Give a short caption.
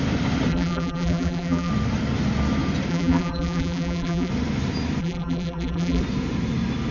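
Heavy diesel earthmoving machinery running steadily under load, with a reversing alarm beeping in three short runs.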